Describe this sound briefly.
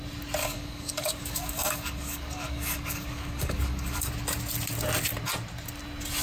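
Hand work on a coolant hose at the thermostat housing: a spring hose clamp being handled and the rubber hose worked off, heard as scattered metallic clicks, rattles and scrapes over a steady hum.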